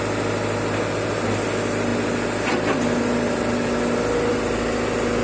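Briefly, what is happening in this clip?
Caterpillar E70B hydraulic excavator's diesel engine running steadily while the boom and bucket are worked, with a few faint knocks.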